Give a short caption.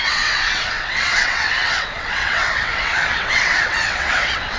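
Black-headed gulls calling: a steady chorus of many overlapping calls with no pauses, as from a flock or colony.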